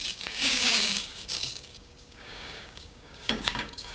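Wide tape being peeled off its roll with a rasping rip and stretched over a brake shoe's lining, then torn off the roll with a few sharp crackles near the end.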